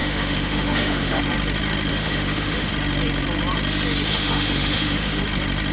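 Outboard motor on a small fishing boat running steadily at trolling speed, an even low drone.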